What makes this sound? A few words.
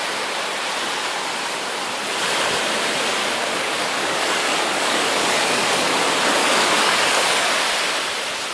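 ocean surf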